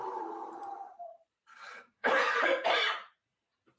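A person coughing: a drawn-out vocal sound at first, then a quick run of loud, hard coughs about two seconds in.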